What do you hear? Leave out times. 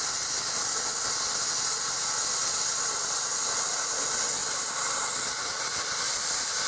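Handheld plasma cutter cutting steel plate: a steady hiss of the arc and compressed air.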